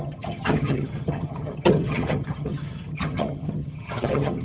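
Sea water splashing and slapping around a small boat, in irregular knocks and splashes with the loudest about two seconds in, over a steady low rumble.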